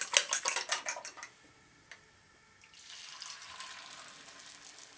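A utensil whisking beaten egg and banana in a ceramic bowl, quick clicking strokes that stop about one and a half seconds in. About three seconds in, the egg mixture pours into a hot cast iron pan and sizzles steadily.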